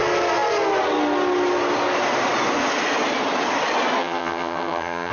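EMD F59PHI passenger locomotive's horn sounding as the train passes; the horn drops in pitch about half a second in. The rush and wheel clatter of the passing train follow. About four and a half seconds in, a grade-crossing warning bell starts ringing.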